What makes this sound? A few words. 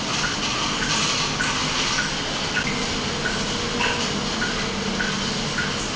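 water drip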